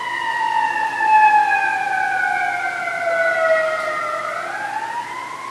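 Emergency-vehicle siren in a slow wail. Its pitch falls steadily for about four and a half seconds, then rises again.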